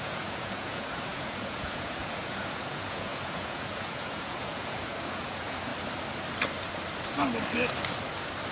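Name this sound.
ambience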